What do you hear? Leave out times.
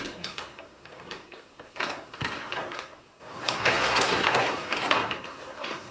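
Heavy black-and-white poly sheeting (panda film) crinkling and rustling in irregular bursts as it is pulled taut and pressed against a wall.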